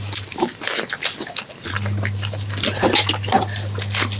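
Close-miked eating sounds: chewing of a soft chicken shawarma wrap, with wet mouth clicks and smacks at irregular moments. A steady low electrical hum lies under it and cuts out for about a second and a half near the start.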